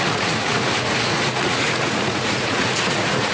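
Spoon stirring thick muffin batter of flour, yogurt, butter and eggs in a glass bowl: soft, repeated scraping and squelching strokes, the stage where the wet ingredients are being worked into the dry by hand.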